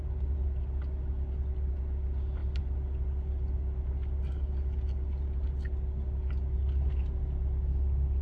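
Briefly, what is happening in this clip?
A man chewing a mouthful of Burger King Whopperito, a Whopper wrapped in a flour tortilla.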